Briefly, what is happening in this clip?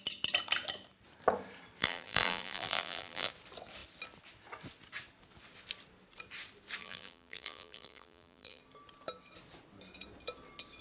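A fork beating eggs in a glass bowl.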